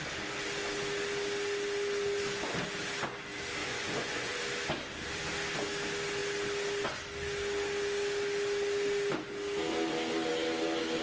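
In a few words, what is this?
hiss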